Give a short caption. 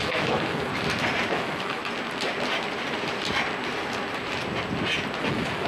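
Scattered light taps and clicks of brickwork.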